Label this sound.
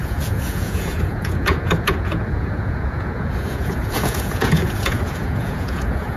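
wrench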